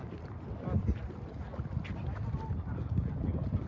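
Outdoor crowd ambience: wind on the microphone with scattered, indistinct voices of passers-by.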